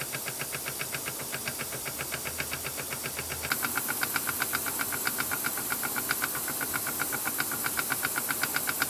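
Cyldon 13-3 toy stationary steam engine running smoothly on steam: its single oscillating cylinder gives a fast, even stream of exhaust puffs over a steady hiss. The puffs grow louder and hissier about three and a half seconds in.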